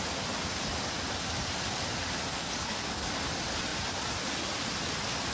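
Steady, even rush of water pouring over a concrete spillway and splashing into the pool below.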